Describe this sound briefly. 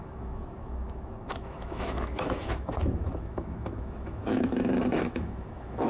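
Irregular bursts of scraping and rustling on cardboard, several short ones with a few sharp clicks, as a kitten paws at and moves about inside a cardboard play house.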